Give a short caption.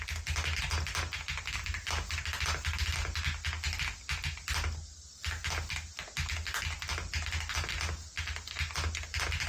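Fast, continuous typing on the XVX K75 Pro, a fully aluminium 75% mechanical keyboard: rapid clicks of the keys, with a few short pauses.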